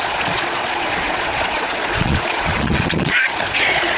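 Shallow stream running over stones, with a few footsteps crunching on gravel and thudding onto a rock between about two and three and a half seconds in.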